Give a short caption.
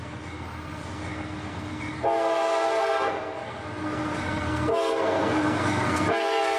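A CSX GE AC44CW diesel locomotive approaching with its engine running.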